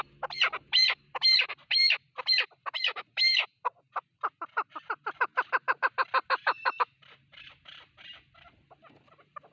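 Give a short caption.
Male chukar partridge calling: long runs of rapid, repeated clucking notes, broken by two short pauses.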